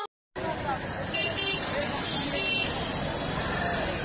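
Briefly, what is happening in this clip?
Street noise of motorcycles riding past in a procession, with crowd chatter and several short horn toots.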